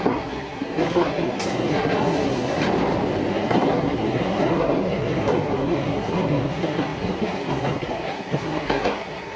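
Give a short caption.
A Fukui Railway Fukubu Line train running, heard from inside the car, with wheels clicking over the rail joints.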